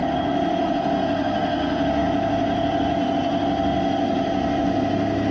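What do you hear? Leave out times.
Electric sugarcane juice press running steadily as cane is pressed between its rollers: a loud, even motor hum with a steady tone.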